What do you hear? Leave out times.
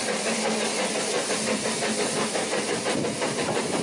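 Narrow-gauge steam locomotive at a station.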